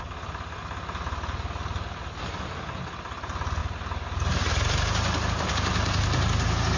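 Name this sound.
tractor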